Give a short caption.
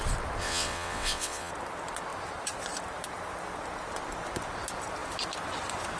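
Wood campfire crackling with scattered sharp clicks, and light clinks of a small glass jar against a metal kettle.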